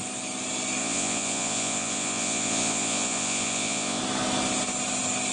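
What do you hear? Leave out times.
Stick (shielded metal arc) welding: the electrode's arc crackling and hissing steadily as a bead is run on steel, with a low steady hum underneath.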